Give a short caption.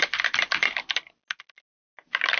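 Fast typing on a 60% mechanical keyboard with Zeal Clickiez 40g switches in an aluminium case with an FR4 plate and SA-profile ABS keycaps: a dense patter of keystrokes.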